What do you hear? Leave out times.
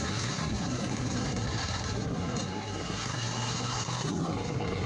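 Motorcycle engine running while riding, with wind rumbling on the microphone.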